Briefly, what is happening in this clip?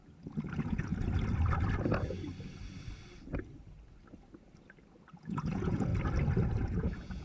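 A diver's breathing heard underwater.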